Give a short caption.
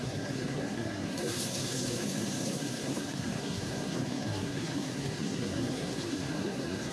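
Sliced onions and garlic paste frying in hot oil in a pot, sizzling steadily.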